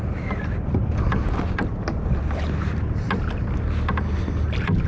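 Plastic fishing kayak afloat on calm sea: water lapping at the hull under a steady low rumble, with scattered knocks and clicks from the kayak and fishing gear. The loudest knock comes about four and a half seconds in.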